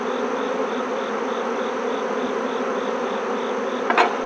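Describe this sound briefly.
Honeybees buzzing around an opened hive, a steady dense hum.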